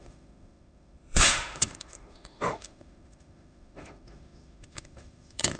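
A single shot from a Chiappa Little Badger, a small-calibre break-action rifle, about a second in. A few light clicks of handling follow, then a sharp metallic crack near the end as the action is worked.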